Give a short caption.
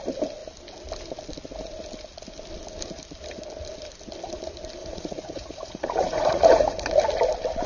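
Underwater sound picked up by a submerged camera: water sloshing and bubbling around the housing over a steady hum.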